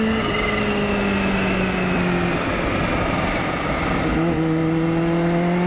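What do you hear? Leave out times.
Kawasaki Ninja H2's supercharged inline-four engine running under way, over a constant rush of wind and road noise.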